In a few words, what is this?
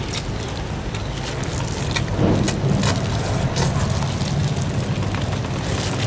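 rooster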